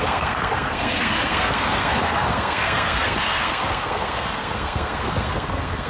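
Car tyres hissing and splashing through floodwater on a road, swelling twice in the first half, over a steady low rumble of wind on the microphone.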